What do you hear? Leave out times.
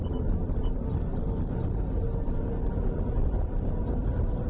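Vehicle engine and tyre rumble heard from inside the cab as it drives down runway pavement. The engine note rises steadily as the vehicle picks up speed.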